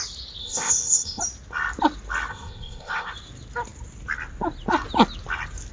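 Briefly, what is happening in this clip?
Birds chirping and calling.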